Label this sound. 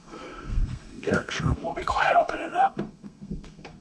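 voice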